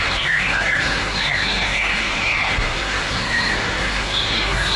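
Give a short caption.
Background nature-sound track of many small birds chirping and warbling, with a few scattered clicks.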